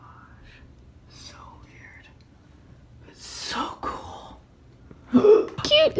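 A woman's breathy whispering in a few short bursts, the loudest about three and a half seconds in, with louder voice sounds starting just before the end.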